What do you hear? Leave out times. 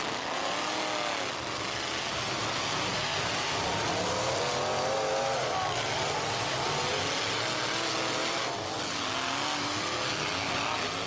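Several demolition derby cars' engines revving hard and dropping back, over and over, their pitch rising and falling, in a constant loud din of engines.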